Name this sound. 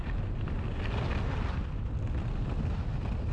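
wind noise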